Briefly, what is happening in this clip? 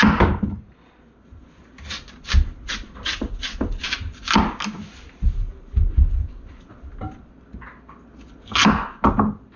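Chef's knife cutting through a large raw kohlrabi on a cutting board: a run of sharp knife strokes and knocks of the blade on the board.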